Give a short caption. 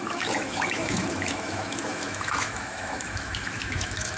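Wooden spatula stirring rice, vegetables and water in a pressure cooker: soft sloshing of liquid with scattered light clicks of the spatula against the pot.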